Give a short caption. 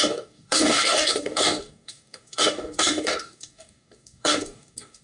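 A spoon clattering and scraping against a large aluminium pan as a spoonful of solid ghee is knocked into it.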